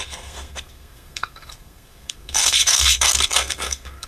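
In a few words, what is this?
paintbrush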